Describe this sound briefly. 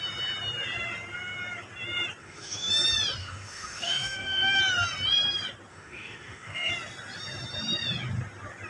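A cat meowing over and over.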